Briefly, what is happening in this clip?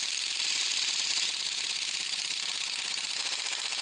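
Pneumatic impact wrench hammering rapidly as it runs the new hub nut onto the wheel hub.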